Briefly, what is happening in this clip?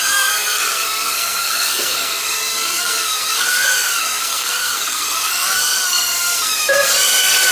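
Small FPV racing quadcopters flying: the motors and propellers whine, the pitch rising and falling as the pilots work the throttle through the course.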